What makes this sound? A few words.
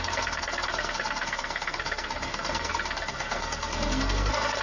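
car engine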